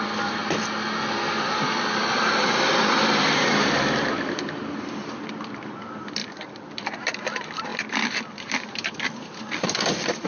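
A vehicle passing by: a rushing noise that swells to a peak about 3 seconds in and then fades. Then a run of small sharp clicks and knocks from handling things in the car.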